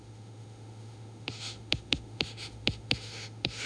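Stylus writing on a tablet as 'C = 750' is handwritten: from about one and a half seconds in, a quick run of sharp taps with light scratching between them. A low steady hum sits underneath.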